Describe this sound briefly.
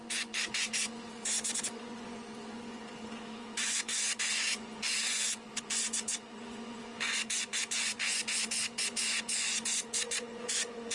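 Airbrush spraying paint in many short on-off bursts of hiss, with a steady low hum underneath.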